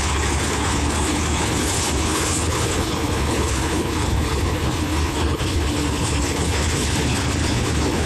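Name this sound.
train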